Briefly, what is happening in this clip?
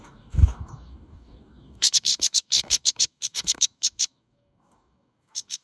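Caged female European goldfinch giving bursts of rapid, sharp high calls in about six runs, agitated at the camera.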